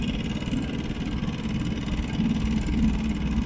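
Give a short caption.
Mariner 2.5 hp four-stroke petrol outboard idling in neutral.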